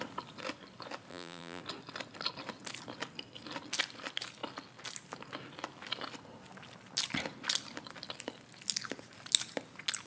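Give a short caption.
Close-miked eating sounds: crunchy bites and chewing of a fried chicken sandwich and fries, full of irregular sharp crackles and wet mouth clicks.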